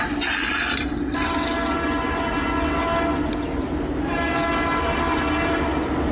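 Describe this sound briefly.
Train horn sounding three long blasts over the low rumble of an approaching train.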